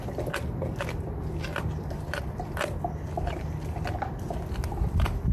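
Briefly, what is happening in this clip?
A dog gnawing on a whitetail deer leg bone.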